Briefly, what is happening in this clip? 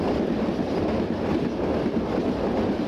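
LDE2100 (060-DA) diesel-electric locomotive's horn sounds a long steady blast, a short toot.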